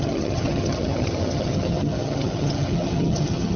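Diced onions sizzling in butter in a frying pan on a camp stove, a steady crackle, with a few low bumps in the second half as a seasoned kokanee salmon fillet is laid into the pan near the end.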